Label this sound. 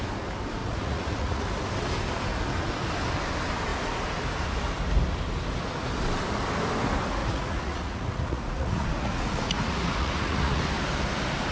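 ocean waves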